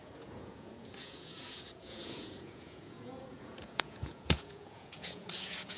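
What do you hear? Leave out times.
Pen writing on paper: soft scratchy strokes of a marker tip as words are written.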